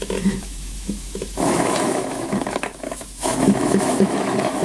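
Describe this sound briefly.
Motor-driven star-roller drum turning, with the firework stars tumbling and rattling inside.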